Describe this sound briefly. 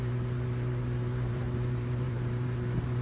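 Outboard motor of a coaching launch running at a steady cruising speed: a constant low drone with a hum of overtones above it.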